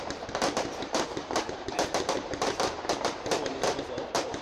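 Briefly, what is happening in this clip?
Fireworks going off in a dense barrage: a rapid, unbroken string of bangs and crackles from shells and comets bursting overhead.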